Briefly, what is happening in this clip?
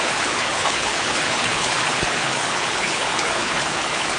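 Heavy rain falling steadily, a dense even hiss of drops.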